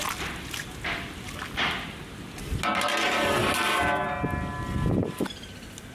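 A large aluminium lid clangs down onto a big cooking pot about two and a half seconds in and rings for a couple of seconds, ending with a dull thud. Before it, a metal ladle knocks a few times against the pot.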